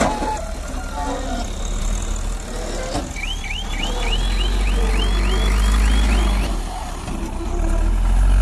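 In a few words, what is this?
backhoe loader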